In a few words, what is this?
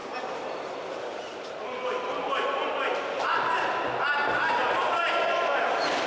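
shouting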